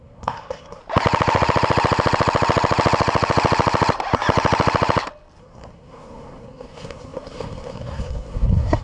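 Airsoft rifle fired on full auto in one sustained burst of about four seconds, a rapid, even rattle of shots that stops abruptly.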